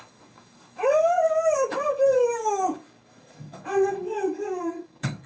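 A dog whining in two long, drawn-out cries, the first high and arching up then down in pitch, the second lower and fairly level. A short knock comes just after the start and another near the end.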